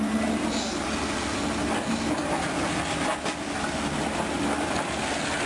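Caterpillar 320D2 hydraulic excavator travelling on its steel crawler tracks: a steady clanking rattle of the track links over the running diesel engine and hydraulics.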